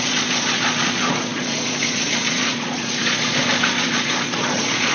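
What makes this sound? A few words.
faucet spray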